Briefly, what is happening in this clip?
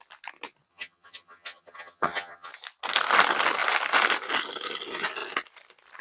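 Clear plastic zip-lock bag crinkling as hands handle it and pull it open.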